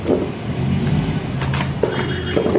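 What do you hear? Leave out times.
A few short metallic clicks and scrapes as a square-taper bottom bracket cup is turned into the threaded frame shell by hand.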